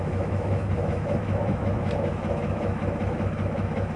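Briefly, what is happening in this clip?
Wire whisk beating a thin, watery carrot cake batter in a stainless steel bowl: a fast, steady run of clicking and scraping against the metal.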